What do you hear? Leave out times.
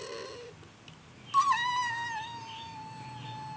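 Small fluffy dog whining: a short rough whine.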